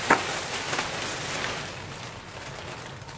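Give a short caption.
Plastic bags rustling and crinkling as they are handled.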